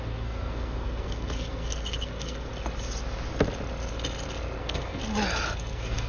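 Steady low rumble of water and wind on the microphone while a hooked fish tows a fishing kayak, with a few sharp clicks and knocks from the rod, reel and kayak gear.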